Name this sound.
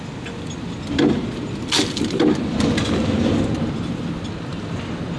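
knocks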